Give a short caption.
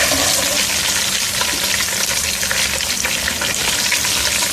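Flour-coated chicken pieces deep-frying in hot oil in a wok: a steady sizzle with fine crackling.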